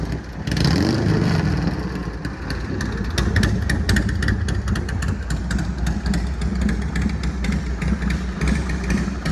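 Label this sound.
motorcycle engine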